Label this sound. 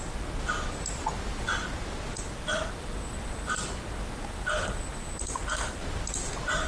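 computer mouse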